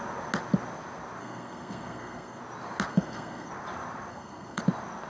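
Three faint double clicks, spaced about two seconds apart, each a sharp click followed a fraction of a second later by a softer, lower one, over a steady low hiss with a thin high whine.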